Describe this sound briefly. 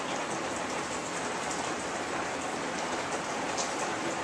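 Heavy rain falling steadily on a concrete rooftop terrace, an even hiss with many single drops ticking sharply close by.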